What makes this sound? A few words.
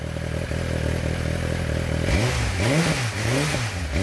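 motorcycle engine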